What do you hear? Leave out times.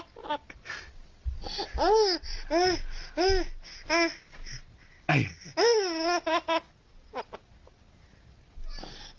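A baby laughing in several runs of quick, pitched 'ha' pulses.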